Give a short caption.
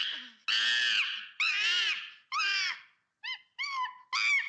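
A primate giving a run of loud, shrill calls, each one rising and falling in pitch.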